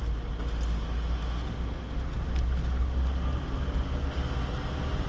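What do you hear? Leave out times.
Ford Ranger 3.0 turbo diesel driving on a wet road, heard from inside the cab: a steady low engine and road rumble with a faint engine hum above it.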